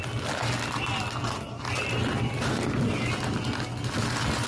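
Clear plastic bag crinkling and crackling irregularly as hands work at its tied top to open it.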